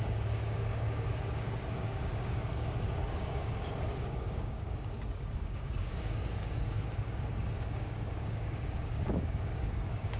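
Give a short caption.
Truck engine and road noise heard inside the cab while driving, a steady low drone.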